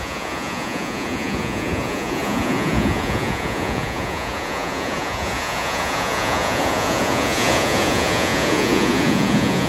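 Small ocean waves breaking and washing up a sandy beach: a steady rushing surf that swells gradually louder in the second half.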